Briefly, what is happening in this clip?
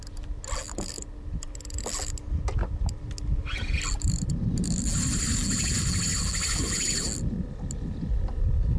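Spinning reel being cranked in short spells, its gears giving a high whir.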